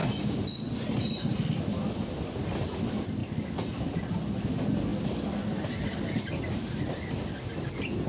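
LHB passenger coaches of an express running past close alongside on the adjacent track: a steady rumble and clatter of wheels over the rails. A thin, high wheel squeal rises out of it for a little over a second, about three seconds in.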